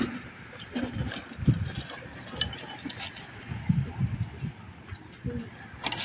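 Clam shells clicking and clacking as they are handled and worked open with a small metal tool, a string of irregular sharp clicks and knocks, with a brief scraping rustle about six seconds in.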